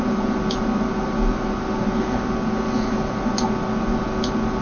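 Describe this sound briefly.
Computer mouse clicking, about six short, sharp clicks in three pairs, over a faint steady hum.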